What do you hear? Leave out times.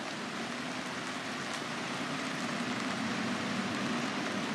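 Steady rain falling on a yard, an even, constant hiss with a few sharp single ticks now and then.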